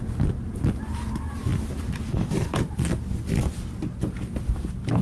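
A Tibetan terrier puppy digging and chewing at its fabric dog bed: irregular scuffing and rustling with several sharp knocks.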